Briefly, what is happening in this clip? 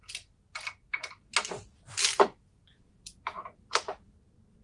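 Irregular metallic clicks and clinks from a hand wrench turning the set screws into a mud-motor lower unit's belt sprocket, about a dozen short sounds, a couple of them sliding down in pitch like a brief scrape.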